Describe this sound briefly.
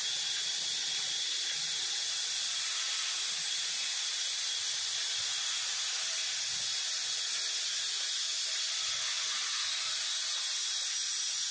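Large vertical band saw ripping a long wooden beam lengthwise, a loud steady hiss of the blade cutting through the wood.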